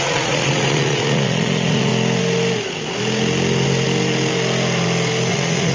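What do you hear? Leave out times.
Handheld electric jigsaw running steadily as it cuts through an MDF sheet.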